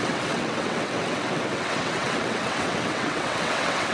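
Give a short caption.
Spill water from the overflowing Kandalama reservoir rushing and churning down its rocky spillway channel in a loud, steady rush.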